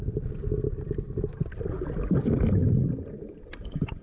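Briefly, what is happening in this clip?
Water heard through a submerged camera housing: muffled sloshing and gurgling, with many scattered sharp clicks and knocks.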